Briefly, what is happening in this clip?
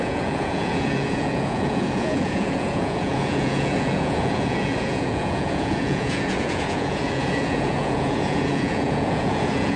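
Loaded freight train of covered hopper cars rolling past close by: a steady rumble of steel wheels on rail, with a repeating clickety-clack of wheels over the rail joints.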